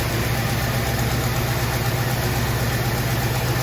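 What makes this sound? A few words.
car engine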